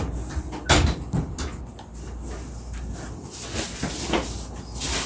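Handling noises from packing a box: two knocks about a second apart, then light rustling with a few faint clicks, and a crinkly hiss near the end.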